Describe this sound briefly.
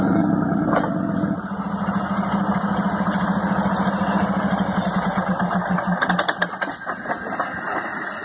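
Heavy truck engine running.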